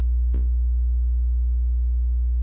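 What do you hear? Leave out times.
Loud, steady low electrical mains hum with a buzzy stack of overtones, unchanging, with no other sound over it.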